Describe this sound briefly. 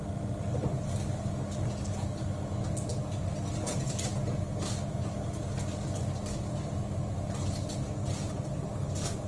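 A cat eating wet food from a bowl up close: many small, wet chewing and lapping clicks over a steady low hum.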